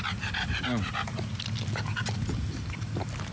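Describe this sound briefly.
American bully dog panting.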